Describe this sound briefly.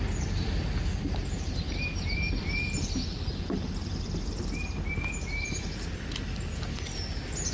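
Songbirds calling.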